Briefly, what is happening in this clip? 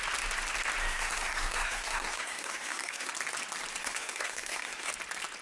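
Audience applauding.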